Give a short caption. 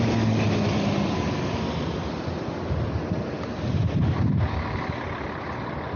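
A city bus drives past.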